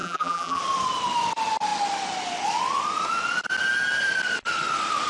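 Police car siren on its wail setting: one tone that slides slowly down and then climbs quickly back up, about once every four and a half seconds.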